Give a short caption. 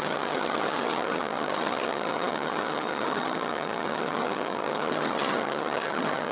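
Steady rolling noise of a moving train.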